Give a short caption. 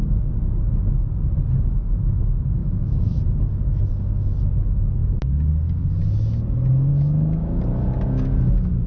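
2023 BMW M2 engine and stock exhaust heard from inside the cabin in Sport Plus mode, partly piped in through the car's speakers. It drones steadily while cruising.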